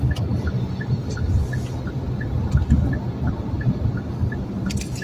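Steady low road and engine rumble heard from inside a moving car, with a faint, regular ticking about three times a second.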